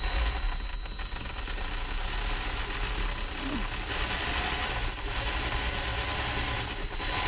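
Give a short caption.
DeWalt 20V cordless drill running steadily with a step bit, slowly enlarging a hole in the plastic overhead console.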